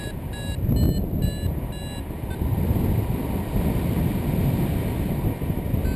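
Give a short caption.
Strong wind rushing over the microphone in paraglider flight.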